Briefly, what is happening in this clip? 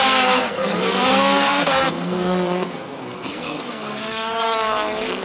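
Two drift cars running in tandem, their engines revving up and down hard as they slide, with tyre squeal.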